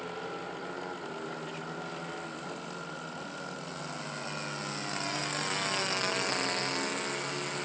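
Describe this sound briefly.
Piston engine of a high-wing light aircraft in flight after takeoff.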